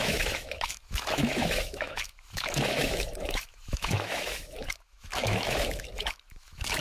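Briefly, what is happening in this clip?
Water churning and bubbling heard with the microphone underwater, muffled.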